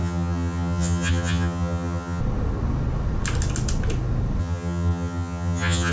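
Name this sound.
computer keyboard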